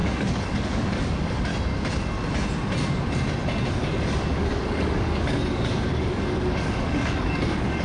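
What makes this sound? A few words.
freight train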